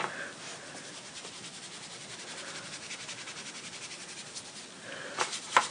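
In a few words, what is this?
paintbrush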